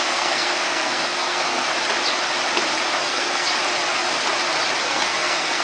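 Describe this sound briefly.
Shallow stream running steadily, an even rush of flowing water.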